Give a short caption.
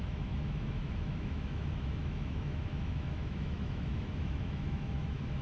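Steady cockpit noise of an Airbus A320 on short final approach: a continuous rush of airflow and engine noise with a deep low end and a few faint steady whine tones above it.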